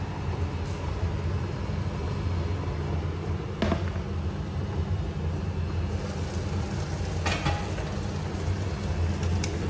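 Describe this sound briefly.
Induction cooktop running with a steady low hum. A few sharp clicks and knocks of kitchenware come over it.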